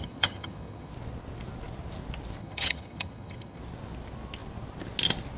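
Scattered light metal clicks from a socket and extension being worked onto a motorcycle's oil drain plug, with a few sharper clicks about two and a half seconds in. About five seconds in comes the loudest sound, a sharp metallic clink with a brief high ring, as the steel extension bar is set down.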